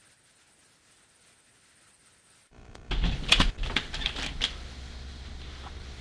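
A faint hiss with a thin high whine, then an abrupt cut about two and a half seconds in to a close, jostling clatter: a quick run of sharp knocks and clicks, as from a handheld camera being bumped and carried, over a steady low rumble.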